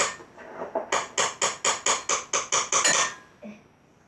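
A rapid run of about a dozen sharp clicks, roughly six a second, ending a little over three seconds in.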